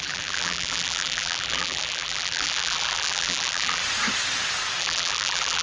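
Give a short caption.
Thin smashed beef patties sizzling steadily on a hot griddle over charcoal. A few sharp clicks sound through the sizzle.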